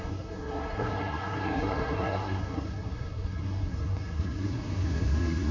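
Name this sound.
train horn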